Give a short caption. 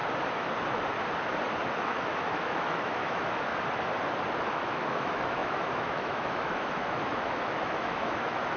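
Rushing river water: a loud, steady rush that does not change.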